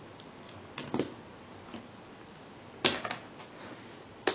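A few sharp clicks and knocks against a low background: a pair about a second in, the loudest about three seconds in, and one more near the end.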